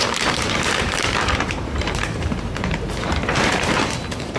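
Plastic anti-static bag crinkling and rustling in irregular crackly bursts as a motherboard is pulled out of it, busiest at the start and again near the end.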